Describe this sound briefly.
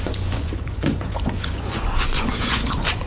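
Close-up eating sounds: quiet chewing of pulled-dough soup and kimchi, with scattered light clicks of utensils against the dishes.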